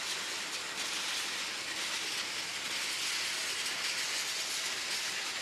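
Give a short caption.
Freight train tank cars rolling past: steady rolling noise of steel wheels on rail.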